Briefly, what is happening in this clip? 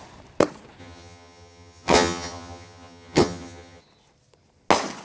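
Consumer firework cake, the '3 Minute Panic', firing angled shots with a flying-fish effect.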